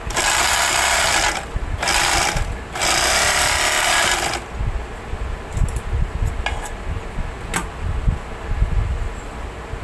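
Portable overlock edging machine running in three short bursts, about half a second in, again just after, and a longer run of about a second and a half, as it stitches a scrap of fabric: a test run of the newly fitted needle. A few light clicks follow.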